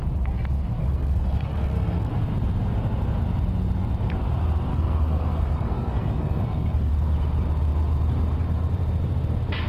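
Steady low rumble of wind buffeting the camera's microphone, with a few faint clicks.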